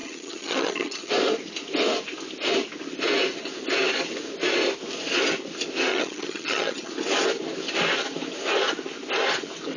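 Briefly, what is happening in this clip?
Cheetah mother licking and grooming her one-week-old cubs.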